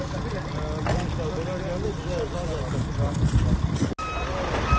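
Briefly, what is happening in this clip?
A Hidromek backhoe loader's diesel engine running, with a reversing alarm sounding a steady train of beeps. Voices are heard in a quieter stretch.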